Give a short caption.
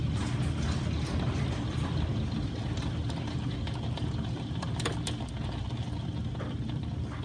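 Hail and heavy rain falling in a hail storm, heard from indoors through a closed window.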